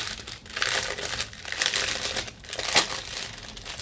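Clear plastic packaging bag crinkling and rustling as it is handled and unwrapped, in uneven crackles, the sharpest about three seconds in.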